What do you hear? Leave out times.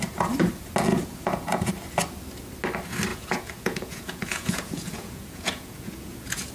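Light, irregular clicks, taps and scrapes of fingers pressing and working plastic model railroad track and tie pieces into place.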